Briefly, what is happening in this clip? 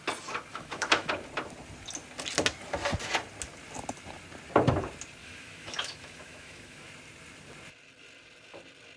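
Photographic print being rocked in a darkroom tray of developer: irregular small splashes and sloshes of liquid, with a few louder ones.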